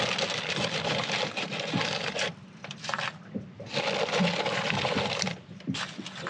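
Plastic inner bag of a cracker box crinkling as it is pulled open and crackers are taken out: two spells of loud rustling, with a pause about two and a half seconds in.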